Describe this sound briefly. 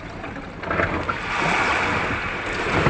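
Rushing water and wind noise around a small boat at sea, rising and falling unevenly.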